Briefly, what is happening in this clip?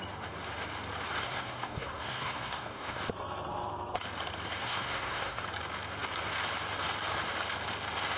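Dry dead palm fronds crackling and rustling as a vervet monkey climbs down through them.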